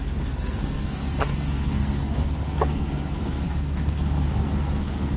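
Motorcycle engine running steadily with an even low hum, a little louder through the middle, with a couple of light clicks.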